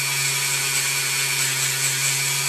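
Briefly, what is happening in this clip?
Handheld rotary tool running steadily at high speed, a small orange wheel on its mandrel working over a zinc-plated die-cast metal toy car body. A few short sharp ticks cut through the steady whine.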